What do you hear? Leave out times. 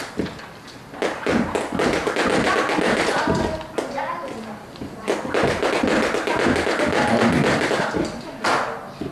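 Two jump ropes slapping the floor in a fast, dense stream of ticks as two children do speed double-unders. The ticking breaks off briefly several times when a jumper misses and restarts.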